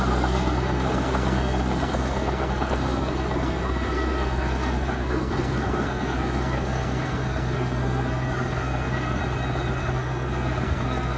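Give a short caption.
Crawler bulldozer's diesel engine running steadily under load while pushing earth, a deep, even drone.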